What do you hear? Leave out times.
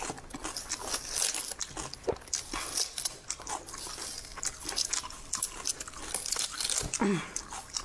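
Close-miked biting and chewing of raw watermelon flesh: a fast, continuous run of crisp crunches.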